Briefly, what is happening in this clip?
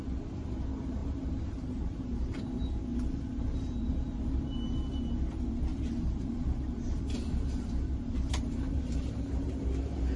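Mercedes-Benz O405 city bus heard from inside the cabin while driving: a steady low engine and road drone, with a few brief rattling clicks from the interior.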